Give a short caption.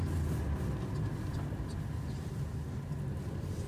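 Car engine heard from inside the cabin while driving.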